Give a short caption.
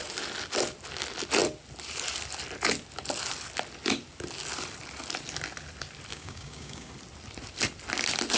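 Hands stretching, folding and kneading thick slime studded with foam beads, giving a run of wet crackling, squelching and sharp pops as air pockets burst.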